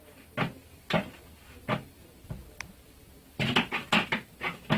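Small plastic bucket knocked and rattled as a cat paws at it: a few separate knocks, then a quick cluster of louder knocks and rattles about three and a half seconds in.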